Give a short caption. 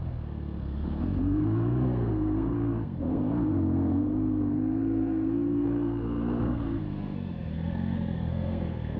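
Dirt bike engine running under load on a dirt trail, its pitch rising and falling again and again with throttle and gear changes.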